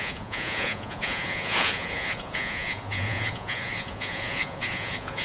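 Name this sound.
spray can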